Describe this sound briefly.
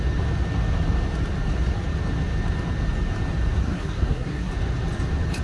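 Cabin noise of a Boeing 777-300 rolling along the runway after landing: a steady low rumble of the jet engines and the wheels on the concrete.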